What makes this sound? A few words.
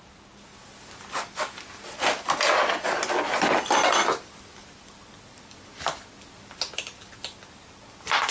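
moulding flask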